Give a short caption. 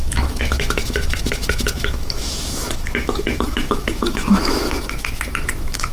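ASMR mouth sounds.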